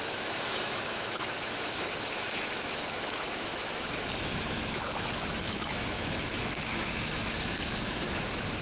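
Small waves lapping gently at a pebble shore, with wind rumbling on the microphone that grows stronger about four seconds in, and a single sharp click about five seconds in.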